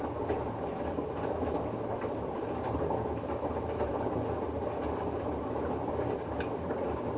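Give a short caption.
LG front-loading washing machine turning wet laundry in water during a 60 °C wash: steady sloshing of water and fabric over the drum's motor running.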